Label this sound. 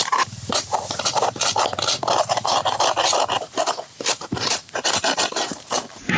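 scraping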